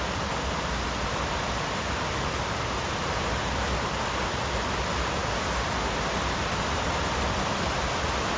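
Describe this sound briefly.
Fast-flowing river in full spate, a steady rush of white water that grows louder throughout as it comes closer.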